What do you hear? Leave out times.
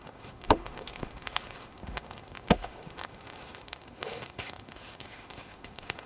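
Hatchet chopping wood.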